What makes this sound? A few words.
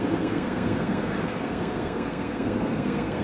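construction machinery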